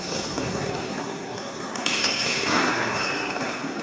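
Table tennis balls clicking on tables and bats in a busy hall as rallies go on at the surrounding tables. A sharper sound comes about two seconds in.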